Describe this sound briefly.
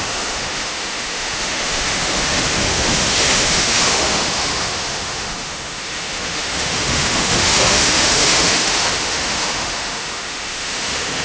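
Small sea waves breaking and washing up on a beach.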